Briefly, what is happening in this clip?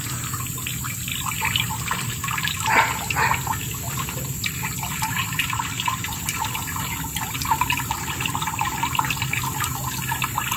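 Pear juice trickling and dripping out of an old wooden screw-type cider press as the pear pulp is squeezed, a faint, irregular trickle and patter.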